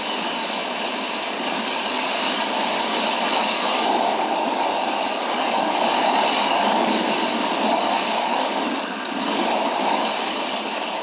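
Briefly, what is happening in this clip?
Steady rush of wind over the camera microphone of a moving scooter at road speed, swelling and easing a little, with no distinct engine note standing out.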